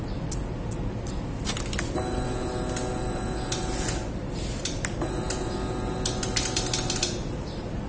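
Stepper motors of a homemade Arduino 3D printer running under Marlin, jogging an axis: two runs of a steady whine, each about two seconds, with sharp clicks scattered through, clustered near the end of the second run.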